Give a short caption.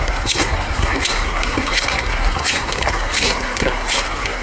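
Steady rushing like running water, with a few short bird chirps.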